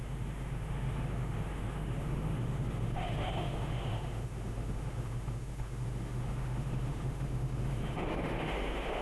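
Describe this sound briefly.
Aircraft engine noise on an old film soundtrack, over a steady low hum.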